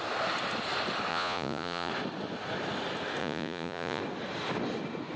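Jet engines of a large South African Airways airliner at takeoff power during its takeoff roll, heard from across the airfield as a steady rushing roar.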